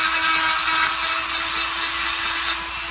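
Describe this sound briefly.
Dremel rotary tool with a tapered burr running at a steady high speed, its motor whining at one pitch while the burr grinds into wood in uneven, on-and-off passes.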